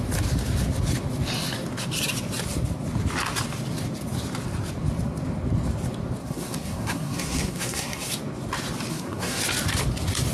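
Malaysian ringgit banknotes rustling and flicking as a bundle is leafed through and counted by hand, with irregular crisp snaps of paper.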